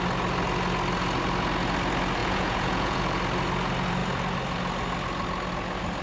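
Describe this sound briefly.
Hino J08E inline-six turbo diesel engine of a 2015 Hino 258ALP medium-duty truck idling steadily with a low, even hum.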